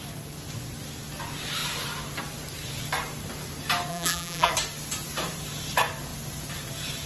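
Metal spatulas clinking and scraping on a steel hibachi griddle while meat and vegetables sizzle, over a steady kitchen hum. The sharp metal clinks come in a cluster between about two and a half and five and a half seconds in.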